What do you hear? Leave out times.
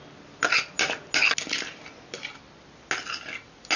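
Metal spoon scraping and clinking against a glass mixing bowl, scooping out thick cake batter.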